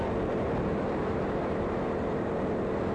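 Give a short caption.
Motorcycle engine running at a steady note while riding, under a loud rushing noise.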